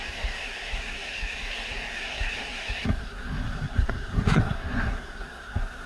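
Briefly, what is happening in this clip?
River water rushing over a shallow riffle as a steady noise.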